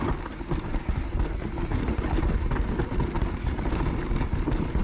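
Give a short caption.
Mountain bike descending a wet, rooty enduro trail: tyres running over roots and small drops, with a constant clatter of knocks from the chain and frame.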